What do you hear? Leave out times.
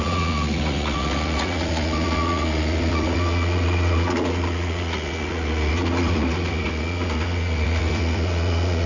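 Bobcat S450 skid-steer loader working a gravel pile.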